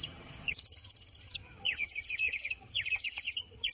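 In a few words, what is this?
bird whistle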